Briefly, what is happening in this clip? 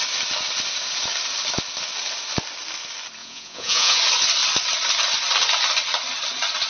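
Cubed bottle gourd sizzling loudly in hot oil in a stainless steel wok, freshly added and giving off steam, while it is stirred with a spatula.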